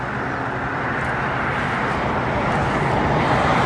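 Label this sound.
vehicle engine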